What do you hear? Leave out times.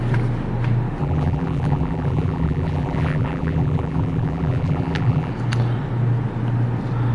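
Pages of a paper game rulebook being handled and turned, giving soft scattered rustles and small clicks.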